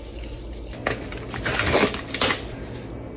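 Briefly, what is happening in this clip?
Kitchen handling clatter: ceramic bowl, bottles and seasoning containers knocked and clinked on a stone countertop.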